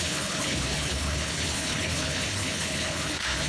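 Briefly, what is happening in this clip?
Silence.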